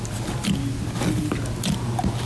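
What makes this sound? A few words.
slime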